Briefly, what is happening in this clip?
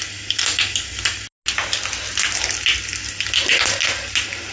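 Hot oil crackling and spluttering in a small pan as a tempering of garlic, dried red chillies, cumin and onion fries, with irregular sharp pops.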